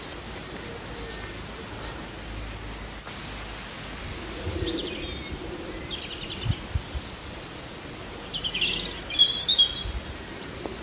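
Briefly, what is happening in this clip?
Birdsong: several wild birds chirping and calling over a steady outdoor background hiss.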